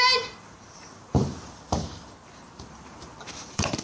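Two dull thumps of a football about half a second apart, a bit over a second in, during a heading attempt, then a sharp knock near the end.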